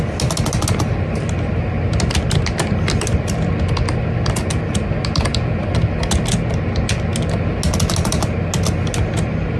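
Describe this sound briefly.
Typing on a computer keyboard: irregular runs of key clicks with short pauses, over a steady low hum.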